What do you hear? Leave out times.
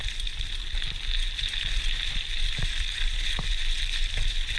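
Mountain bike riding along a leaf-strewn gravel track: a steady hiss of tyres rolling on the surface with many small clicks and rattles from the bike, over a low wind rumble on the microphone.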